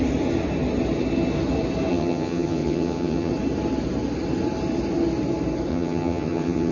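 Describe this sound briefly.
Boeing 787-9's GE turbofan engines running steadily at taxi power, a loud even rumble with a low hum.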